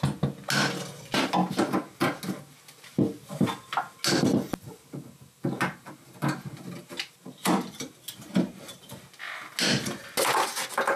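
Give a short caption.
Irregular knocks and clicks of hand plumbing work: plastic water pipe and brass fittings handled and bumped against a plywood wall, and a crimp tool clamped onto a fitting.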